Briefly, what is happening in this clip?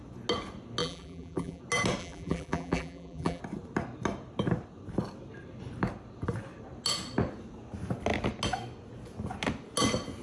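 Metal spoon clinking and scraping against a glass mixing bowl while stirring diced pieces coated in tapioca starch, in irregular sharp taps.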